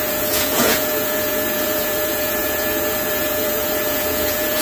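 Powered-up plasma cutter standing by: a steady electrical hum with a thin whine and fan hiss, with a brief rustle of the torch and metal being handled about a second in.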